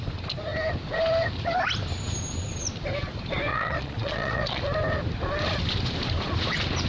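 Newborn baby macaque crying: a run of short, pitched whimpering calls, about two a second, with a shrill rising squeal about one and a half seconds in.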